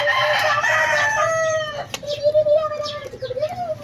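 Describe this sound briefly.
Rooster crowing.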